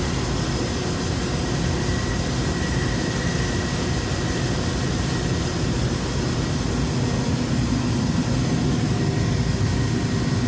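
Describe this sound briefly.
Rooftop HVAC machinery running: a steady low mechanical hum with a few faint, unchanging tones above it.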